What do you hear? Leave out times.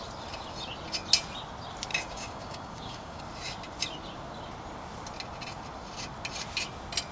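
Small metal clinks and ticks as lug nuts are handled and threaded by hand onto the wheel studs of a brake rotor.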